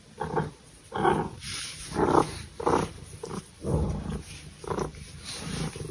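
A tortoiseshell cat making a run of short, faint vocal sounds, roughly one a second, while being stroked by hand.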